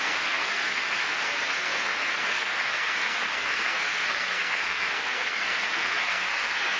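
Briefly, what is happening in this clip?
Large audience applauding steadily, a long unbroken ovation.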